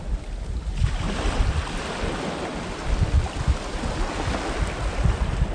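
Wind buffeting the microphone in irregular low gusts over a steady rushing hiss of wind on an open shoreline. The hiss thins for about a second near the start, then returns.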